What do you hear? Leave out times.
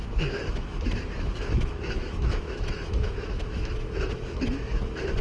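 Wind rumbling on the microphone of a camera carried by a jogger.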